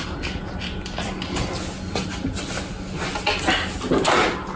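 Light scattered taps and knocks of an induction heater's tip working against an aluminium fender panel, the loudest knock about four seconds in, over a faint steady hum.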